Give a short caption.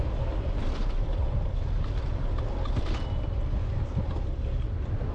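Wind buffeting a GoPro Hero 9's microphone during a bicycle ride, a steady low rumble mixed with tyre and road noise.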